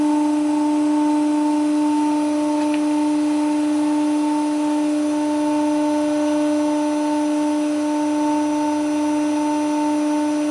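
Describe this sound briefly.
Hydraulic press running with a steady hum while a chrome-plated lever tap is crushed.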